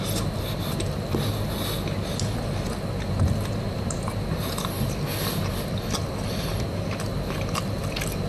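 A person quietly chewing a mouthful of babi guling with rice close to the microphone. A couple of small clicks come about a second in and again near the middle.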